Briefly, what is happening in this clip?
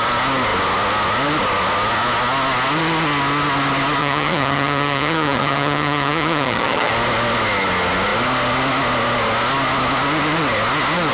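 Small off-road motorcycle engine heard close up from a camera mounted on the bike, revving up and down with the throttle as it rides a rough dirt trail. Very loud throughout, pushing the recording to its limit.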